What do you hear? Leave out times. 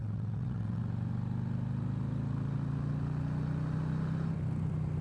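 Harley-Davidson V-twin motorcycle engine under way, its note climbing slowly as the bike gathers speed, heard from the rider's position.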